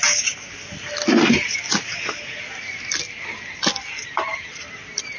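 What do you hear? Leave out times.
Scattered light knocks and taps, about half a dozen, as baking stuffed dough balls are poked and turned in a bed of hot ash, over a faint steady hiss.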